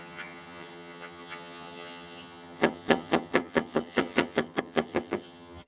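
A hammer tapping a mint sandstone cobble down into its mortar bed to level it: about thirteen quick, sharp taps at roughly five a second, starting about two and a half seconds in.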